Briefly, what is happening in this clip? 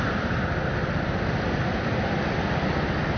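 Petrol go-kart engines running in an indoor karting hall, with people talking over them.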